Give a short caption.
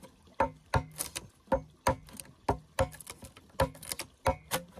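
A hand tool striking dried bamboo.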